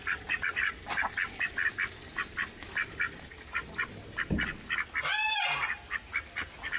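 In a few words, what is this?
duck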